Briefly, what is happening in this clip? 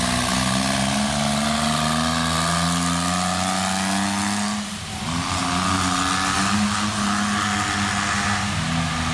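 Small turbocharged indirect-injection diesel engines of pro-stock pulling garden tractors running hard on a pull.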